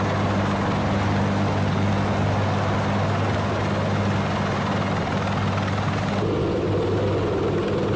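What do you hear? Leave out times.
Marine UH-1Y Venom helicopter hovering overhead.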